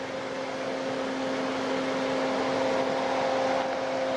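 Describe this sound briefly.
A convoy of cars and SUVs driving by slowly on a dirt track, with continuous engine and tyre noise.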